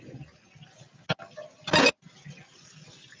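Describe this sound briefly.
A sharp click.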